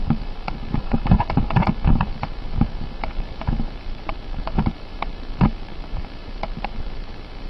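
Irregular clicks and knocks over a steady hiss, densest about one to two seconds in with another sharp knock later: the rattle of a moving camera rig jolting along a rough dirt trail.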